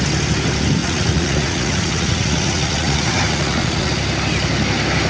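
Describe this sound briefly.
Tractor engine running steadily, with surf breaking on the beach.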